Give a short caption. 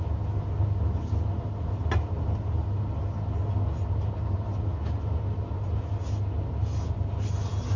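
Fried rice being pushed out of a non-stick wok into a ceramic bowl with a silicone spatula.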